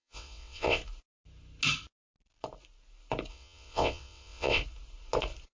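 Six sharp clicks of a small plastic switch being pressed, roughly one a second.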